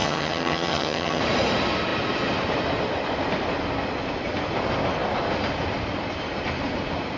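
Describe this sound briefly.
KiwiRail freight train of container wagons passing over a rail bridge.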